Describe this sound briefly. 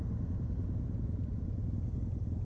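Suzuki V-Strom 650XT's V-twin engine running under way, mixed with wind rush on the handlebar-mounted camera.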